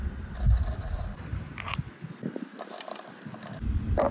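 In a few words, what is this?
peppercorns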